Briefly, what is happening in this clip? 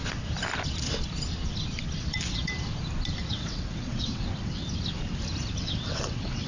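Metal chopsticks clinking against a soup bowl at scattered moments, among the sounds of someone eating soup: sipping and chewing.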